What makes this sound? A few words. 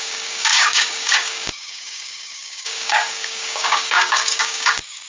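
welder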